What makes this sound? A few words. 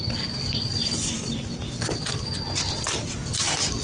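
insect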